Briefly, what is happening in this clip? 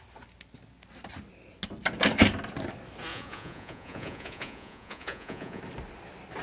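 Clunks, knocks and rustling close to a camera that has been set down face-first.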